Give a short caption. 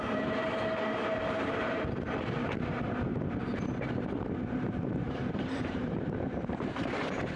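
Gakunan Railway 7000 series electric railcar pulling away from a stop.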